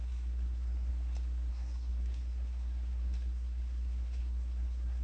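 Steady low electrical hum with faint, evenly spaced ticks about once a second.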